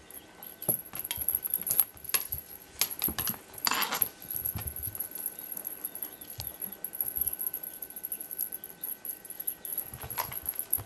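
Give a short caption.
Norwegian Forest Cat kitten pouncing and batting at a feather wand toy on carpet: irregular soft thumps, paw patter and scuffling, with a few sharper knocks.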